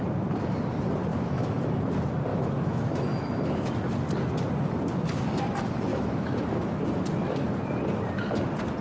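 Footsteps of two people walking on a hard floor, heard as an irregular run of faint clicks over a quiet room background.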